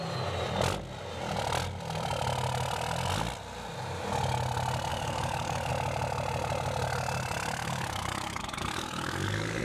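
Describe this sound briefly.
The 5.9-litre Cummins turbo diesel of a 2005 Dodge Ram 3500 running and being revved, heard at the exhaust, with a high turbo whistle spooling up and down; the turbo's compressor silencer ring has been removed. The whistle falls in pitch several times as the revs drop.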